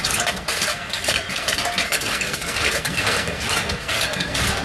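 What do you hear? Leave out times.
Many pots and pans being banged by a marching crowd: a dense, irregular clatter of metal strikes over a steady low rumble.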